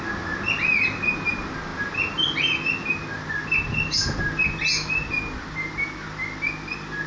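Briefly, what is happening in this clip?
Cockatiel courtship whistling: quick runs of short chirped and whistled notes as the male entices his mate into the nest box.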